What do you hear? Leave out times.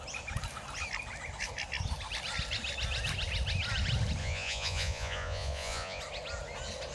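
Birds calling: a scatter of short chirps and a few harsher, buzzy calls of the kind a tagger files as duck or goose.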